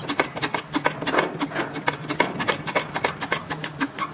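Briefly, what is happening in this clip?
Sharp metallic clicks from the old car jack's steel tube turning on its rusty threaded housing as it is worked loose.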